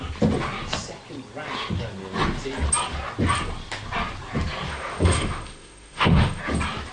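Siberian husky vocalizing in short, irregular sounds while prancing about before chewing; the loudest comes about six seconds in.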